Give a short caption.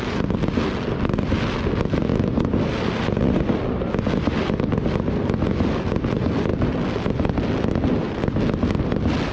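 Aerial fireworks display.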